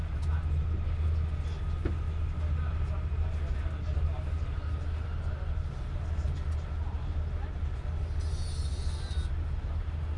התעש, רמת גן, ישראל - in the train
a recording from my seat in the train
March 2021